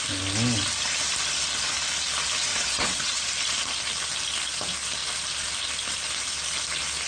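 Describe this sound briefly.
Seasoned chicken pieces frying in hot oil in a non-stick frying pan: a steady crackling sizzle with a couple of sharp spattering pops.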